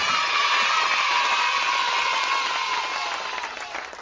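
A crowd of children cheering together, starting suddenly and tapering off near the end.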